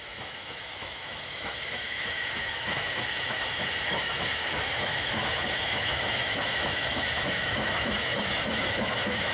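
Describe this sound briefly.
SR Q class 0-6-0 steam locomotive working a goods train, its exhaust chuffing and steam hissing over the rattle of the wagons on the rails, growing steadily louder as it draws near.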